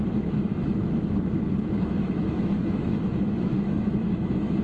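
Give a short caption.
Steady in-flight cabin noise of a Boeing 747-400: an even drone of engines and rushing air with a low hum, unchanging throughout.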